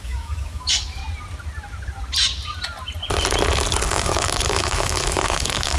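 Birds chirping. About three seconds in, a steady splashing hiss starts: hot water pouring from a kettle onto coffee grounds in a pour-over dripper, with the sharp crackle of a small wood fire burning in a camp stove.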